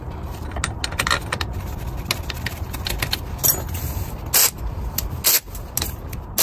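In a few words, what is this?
ratchet wrench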